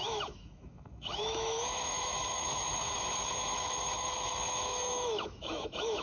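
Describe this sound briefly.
Power drill run in a few short trigger bursts with wavering pitch.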